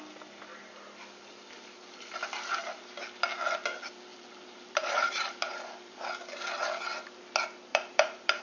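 A metal spoon stirring melted butter in a saucepan, scraping and clinking against the pot in irregular spells from about two seconds in, with sharper clinks near the end. A steady low hum runs underneath.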